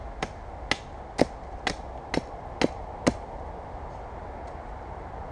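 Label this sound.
hatchet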